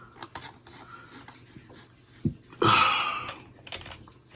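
Typing and clicking on a computer keyboard: scattered key clicks, with a thump and a brief louder noise about two and a half to three seconds in.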